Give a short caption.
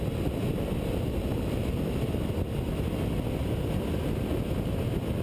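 Steady low rush of wind on the microphone mixed with the engine and road noise of a Honda ST1300 motorcycle cruising at an even speed. The noise stays level with no gear changes or revving.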